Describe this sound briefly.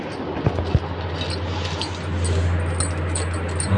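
Fish being scaled and cleaned by hand with a blade: irregular scraping and sharp clicks over a steady low hum.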